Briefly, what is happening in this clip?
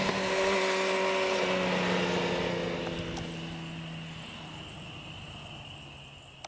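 A 2006 Yamaha R1's inline-four engine, running at steady speed as the sportbike passes.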